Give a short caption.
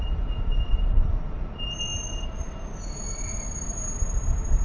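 Yellow Infrabel overhead-line maintenance rail vehicle rolling slowly by, its wheels squealing on the rails in several thin, high tones that come and go over a low rumble.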